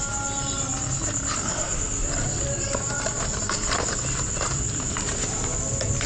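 Cardboard box and its paper insert and manual being handled and slid apart, giving scattered light taps and rustles, over a steady high-pitched whine.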